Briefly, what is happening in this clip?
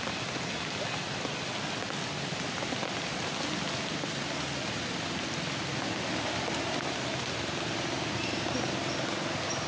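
A steady, even hiss of outdoor ambience, rain-like, with a few faint high chirps and small clicks over it.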